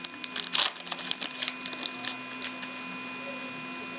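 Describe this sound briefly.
Plastic wrapping and cardboard packaging of a hockey card box being torn open and handled.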